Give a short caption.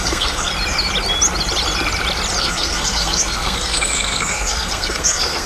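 Many small songbirds chirping and trilling rapidly and continuously over a steady rush of flowing water.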